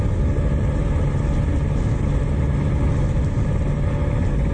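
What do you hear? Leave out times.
Honda EX5 single-cylinder four-stroke engine running hard at high revs on a top-speed run, with wind rush.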